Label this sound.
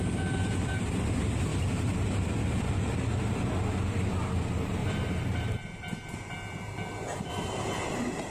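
level crossing bell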